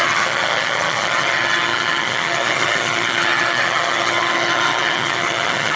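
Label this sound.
vacuum cleaner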